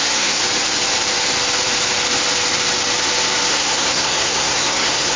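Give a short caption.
Sunflower seed huller line running steadily: vibrating screen decks shake seeds and hulls over sieves, giving a continuous hiss of moving seed over a constant machine hum with two steady tones.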